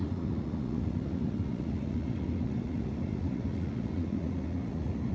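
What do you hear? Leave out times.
Steady low rumble of an idling vehicle engine, even and unchanging throughout.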